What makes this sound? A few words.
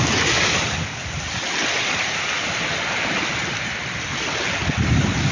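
sea waves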